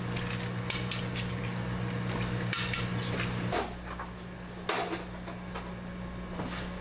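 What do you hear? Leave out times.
Metal spatula scraping and tapping on an iron griddle as tteokbokki (spicy rice cakes) are stirred and fried, with sizzling.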